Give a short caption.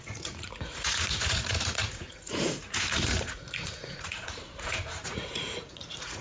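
Eating sounds: chewing and wet smacking as spicy vegetable khichri is mixed and eaten by hand. It is a string of small moist clicks.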